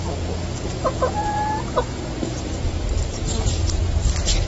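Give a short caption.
Domestic chickens clucking faintly.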